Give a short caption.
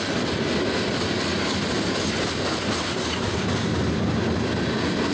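Freight cars of a mixed freight train rolling past at close range: a steady rumble of steel wheels on rail, with repeated clicking as the wheels cross rail joints.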